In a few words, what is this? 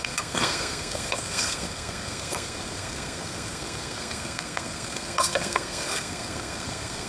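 spoon on pot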